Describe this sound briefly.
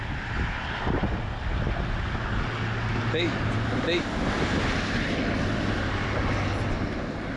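Steady low outdoor rumble of wind and passing traffic across the open pier.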